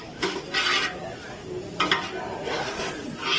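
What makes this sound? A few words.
cooking pot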